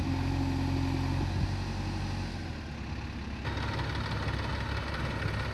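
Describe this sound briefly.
Diesel engines of a JCB 3DX backhoe loader and a New Holland tractor running steadily, with a few brief knocks.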